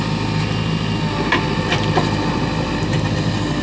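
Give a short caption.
JCB 3DX backhoe loader's diesel engine running under load.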